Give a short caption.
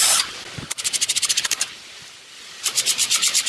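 Makita 18V cordless drill drilling and driving screws into pine boards in several short bursts. Some bursts carry a fast, even rattle.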